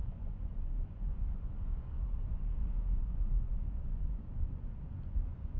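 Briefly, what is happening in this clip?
Steady low rumble of a car's road and engine noise heard from inside the cabin while driving on a highway.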